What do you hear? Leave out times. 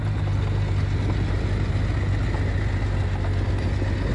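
Diesel engine of a small Komatsu D20P crawler bulldozer working steadily.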